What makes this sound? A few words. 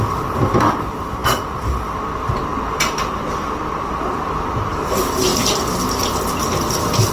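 kitchen faucet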